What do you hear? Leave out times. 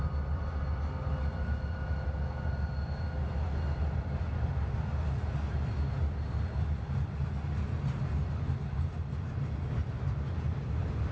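Freight train passing at close range, its steel wheels rolling on the rails with a steady, heavy rumble.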